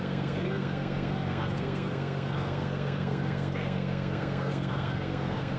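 Indoor arena background: a steady low hum with a faint murmur of distant voices.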